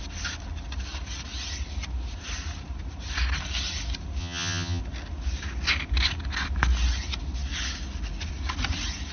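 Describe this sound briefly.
Sketchbook pages being handled and turned: dry paper rustling and brushing in short strokes.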